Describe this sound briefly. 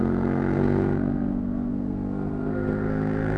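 KTM 1290 Super Duke R's V-twin engine under way, its note rising in repeated sweeps that break off and fall back, as with throttle and gear changes.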